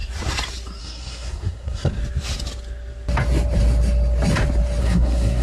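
Bedding and blankets rustling as a bed is made and the sheets are tucked in, with a few knocks against the bed frame. A steady low hum lies beneath.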